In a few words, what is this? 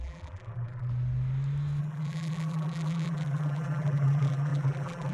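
car engine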